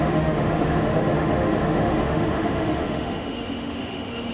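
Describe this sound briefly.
First an engine idling with a steady fast beat.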